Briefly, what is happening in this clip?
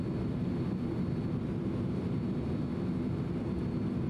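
Cabin noise of a Boeing 767-300 taxiing: a steady low rumble from the twin jet engines at taxi power and the rolling airframe, with a faint high whine and occasional faint ticks.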